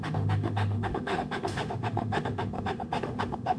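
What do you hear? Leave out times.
Scissors cutting a paper sheet in quick, repeated snips as the white border is trimmed off.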